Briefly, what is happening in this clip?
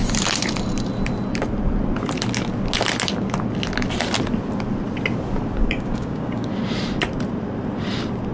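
Plastic wrapper of a Choco Pie crinkling in short, irregular crackles as it is torn open and handled.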